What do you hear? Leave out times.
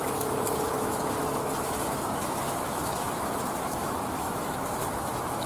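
Steady low rumble of distant jet aircraft engines.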